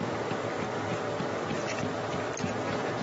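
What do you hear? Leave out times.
Six-month-old Saint Bernard–mastiff cross puppy mouthing and chewing close to the microphone.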